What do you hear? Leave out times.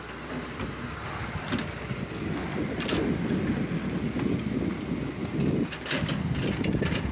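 Bicycle ride along a paved road.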